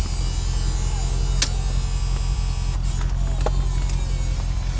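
2009 Corvette convertible's power top in operation: the top's motor hums steadily while the rear tonneau lid lifts, with two sharp clicks about two seconds apart as the mechanism moves.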